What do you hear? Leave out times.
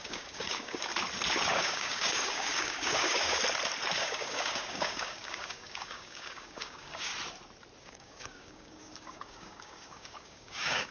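A yellow Labrador splashing along a shallow, muddy ditch stream, its paws slapping and sloshing the water in quick, irregular splashes.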